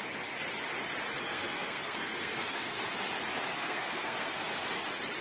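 Steady rush of a stream cascading over rock slabs.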